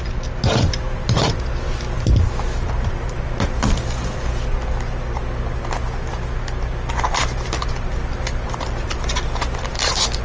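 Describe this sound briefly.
A foil trading-card pack wrapper being handled and torn open.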